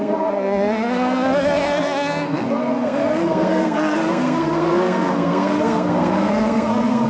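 Several autocross buggy race engines at high revs together, their pitches rising and falling as they accelerate and lift.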